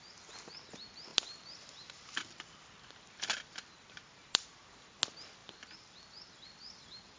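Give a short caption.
Small wood campfire crackling with several sharp, separate pops. A small bird repeats short rising chirps in three brief runs.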